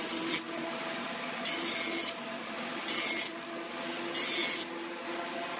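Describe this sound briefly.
Jointer running with a steady hum.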